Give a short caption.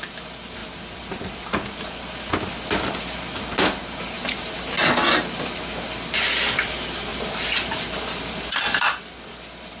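Kitchen knife slicing eggplant on a bamboo cutting board, each cut ending in a knock on the board. Scattered single cuts come first.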